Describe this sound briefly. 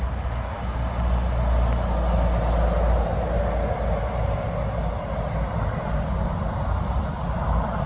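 Diesel truck passing on a highway: a Volvo FH tanker rig's engine and tyres making a steady drone as it drives away.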